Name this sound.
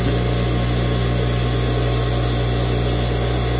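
sewing machine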